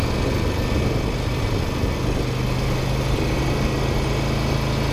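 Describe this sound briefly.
ATV engine running steadily at low speed, a continuous drone with small shifts in pitch.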